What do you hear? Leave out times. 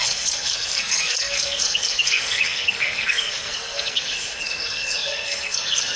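Rainforest ambience.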